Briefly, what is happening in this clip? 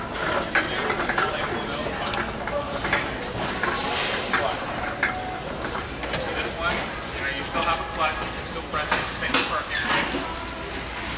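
Indistinct talking over steady background noise, with many short clicks and knocks scattered through.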